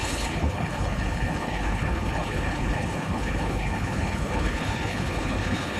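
Class 360 Siemens Desiro electric multiple unit pulling away slowly under its own power: a steady electrical hum with several held tones and a low rumble from the moving train. A high, repeating rising whine stops abruptly under half a second in.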